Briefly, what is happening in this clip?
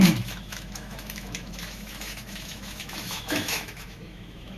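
Plastic Oreo biscuit wrapper crinkling and rustling as biscuits are pulled out of the packet.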